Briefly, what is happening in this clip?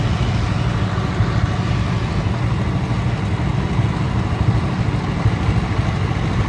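Tractor engine running steadily while driving a wheat thresher.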